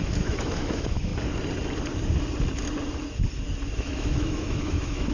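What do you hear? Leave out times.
Mountain bike rolling fast down a packed-dirt trail, picked up by a handlebar-mounted camera.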